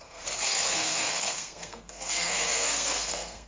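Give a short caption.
Brother KH930 knitting machine carriage, coupled to the ribber carriage, being pushed back and forth across the needle beds.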